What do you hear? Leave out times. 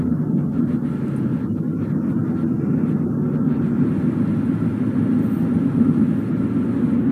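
A car driving at a steady pace: an even, low rumble of road and engine noise with no sudden events.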